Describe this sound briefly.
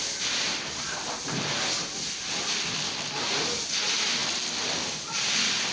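Loose dried corn kernels shifting and rustling in a rough, uneven hiss as people wade and scramble through a bin full of corn.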